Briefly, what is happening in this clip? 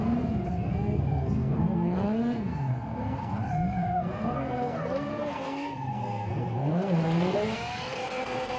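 Drift car sliding past under power: the engine revs rise and fall again and again as the driver works the throttle, over the hiss and squeal of the rear tyres skidding and smoking.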